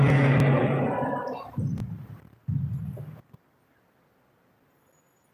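A man's voice chanting a liturgical prayer on one held note through the church sound system; the note fades out about one and a half seconds in. Two short chanted phrases follow, then the sound cuts off into silence.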